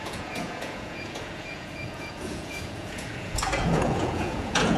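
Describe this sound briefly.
Injection molding machine cycling a drawer mold: a steady machine hum with faint ticking while the mold is clamped shut.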